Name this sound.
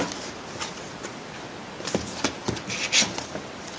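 cardboard scratching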